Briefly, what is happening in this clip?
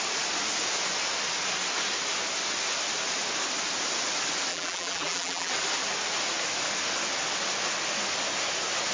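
Mountain waterfall cascading down a narrow rock gorge close to the microphone: a loud, steady rush of falling water.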